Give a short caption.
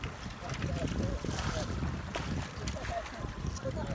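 Wind buffeting the microphone over open sea, a fluctuating low rumble.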